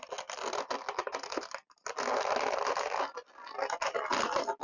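Clear plastic blister packaging crinkling and crackling as a large action figure is forced out of its tray, in two long stretches followed by sharp snaps of the plastic near the end.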